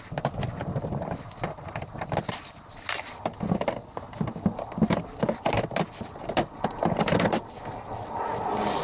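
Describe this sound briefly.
Irregular sharp clicks and clatter of plastic fasteners being prised out with a screwdriver and the plastic engine undercover of a Mazda CX-5 being handled as it comes off.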